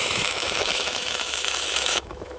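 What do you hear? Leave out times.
Stick (arc) welding on steel.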